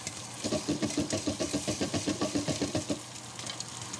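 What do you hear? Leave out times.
Popcorn popping in a covered stainless steel pot with a glass lid, with caramel sauce bubbling in a wok beside it, a dense steady crackle.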